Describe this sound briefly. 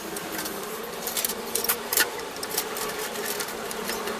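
Clicks and light taps of aluminium rod elements and plastic clips being handled and pulled off a Yagi TV antenna on a wooden table, loudest in two clusters, over a steady buzzing drone.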